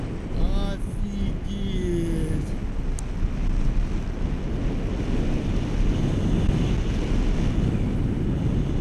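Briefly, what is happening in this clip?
Wind rushing over an action camera's microphone in tandem paraglider flight: a loud, steady, low buffeting.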